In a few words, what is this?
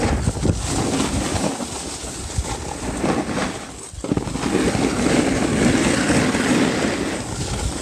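skis on snow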